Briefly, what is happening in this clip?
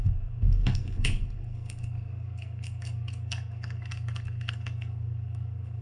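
Pliers clicking and tapping against the metal of a Mitchell 300 spinning reel's rotor while its bent bail trip lever is slowly bent back so it fits its groove.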